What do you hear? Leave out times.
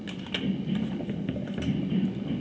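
Scattered light clicks and knocks of an aluminium carry case being opened and rummaged through by hand.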